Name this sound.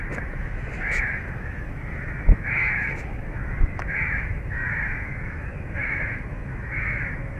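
birds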